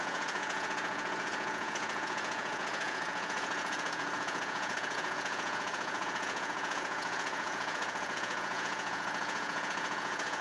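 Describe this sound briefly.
Shifeng SF350L tractor's diesel engine running under load as it pulls a 1.4 m rotary tiller through the soil.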